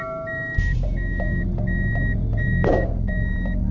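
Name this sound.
reversing beeper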